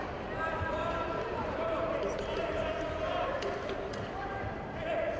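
Indistinct voices of coaches and spectators calling out in a gymnasium, with a few faint knocks.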